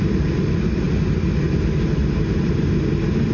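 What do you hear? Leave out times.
Steady low rumble of a Boeing 737-800 heard from inside the passenger cabin as it taxis after landing, its CFM56 engines at idle.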